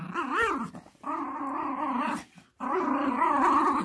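Yorkshire terrier play-growling with a plush toy in its mouth, keeping it from the owner: three growls, the first short and wavering up and down in pitch, the next two longer and steadier.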